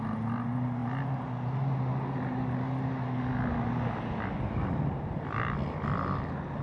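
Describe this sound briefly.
Safari race car engine under hard acceleration, its pitch climbing and dropping through gear changes.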